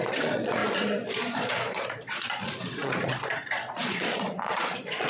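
Backgammon checkers clicking and clacking against the board and each other as they are moved in quick succession, a steady patter of sharp knocks throughout.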